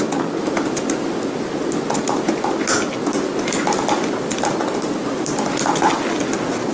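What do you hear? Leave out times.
Irregular keystrokes and clicks on a laptop keyboard, some single and some in quick little runs, over steady background noise.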